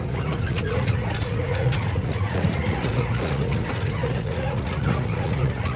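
Cab noise of a vehicle driving on a rough road: a steady low engine drone with irregular clicking and rattling of loose fittings.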